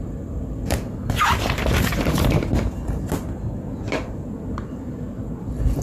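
A picture book's paper page being turned: a rustle of paper about a second in, lasting over a second, with several sharp clicks and taps around it.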